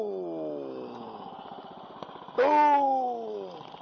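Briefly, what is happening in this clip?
FPV racing quadcopter's brushless motors and propellers heard from its onboard camera: a steady low motor hum.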